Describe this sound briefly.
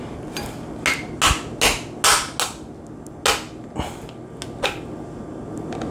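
About a dozen sharp, irregular clicks and taps.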